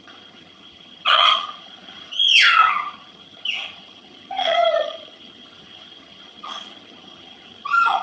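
A bird calling in a series of about six short, harsh calls, several of them sliding down in pitch.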